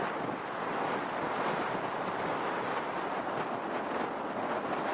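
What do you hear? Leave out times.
Airbus A350's Rolls-Royce Trent XWB jet engines running with a steady roar as the airliner decelerates on the runway after landing.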